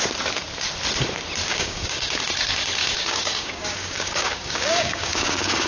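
Airsoft electric rifles firing: scattered sharp cracks and clicks of single shots, then a rapid full-auto burst starting near the end.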